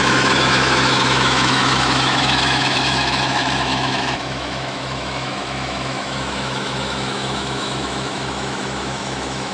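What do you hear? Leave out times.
Kubota 21 hp compact tractor's diesel engine running under load, driving a rotary weeder and ridger that churns soil between sugarcane rows.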